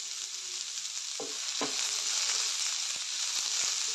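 Sliced onions frying in hot oil in a non-stick kadai: a steady sizzle, with a few sharp taps and scrapes of a wooden spatula stirring them, most clearly about a second and a half and two seconds in.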